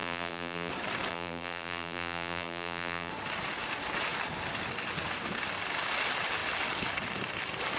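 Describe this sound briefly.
Skis sliding and scraping over groomed, packed snow: a steady hiss.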